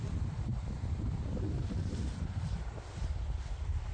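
Wind buffeting the microphone, an uneven low rumble that rises and falls in gusts.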